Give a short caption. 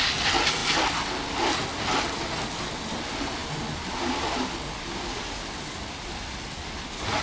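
Water jetting from a garden hose spray nozzle and splattering on a car's bodywork and the wet concrete path: a steady hiss and patter that swells and eases as the spray moves over the car.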